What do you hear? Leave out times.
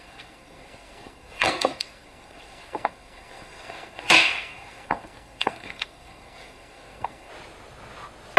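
Homemade Russian-pattern axe (C45 steel head, ash handle) chopping fallen branches into firewood lengths: about six sharp strikes of the blade biting into wood, irregularly spaced, with smaller knocks between them.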